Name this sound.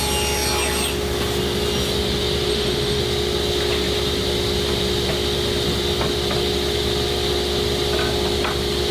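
table saw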